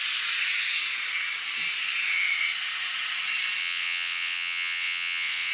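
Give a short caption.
Power grinder cutting through a link of #35 steel roller chain: a steady, high hissing grind that holds even throughout.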